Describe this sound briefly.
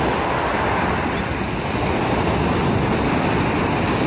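Small ocean waves breaking and washing up a sandy beach, the surf swelling and easing in long surges with short lulls between them.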